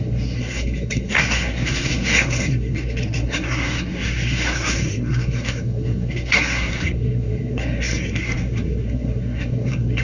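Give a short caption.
Paper pages of a picture book being handled and turned, an irregular rustling.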